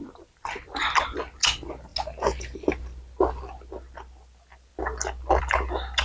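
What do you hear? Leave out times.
Close-miked chewing and biting of rooster meat and rice: wet mouth sounds and small crunches in clusters.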